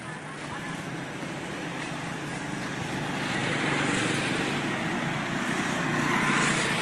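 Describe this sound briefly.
Street traffic.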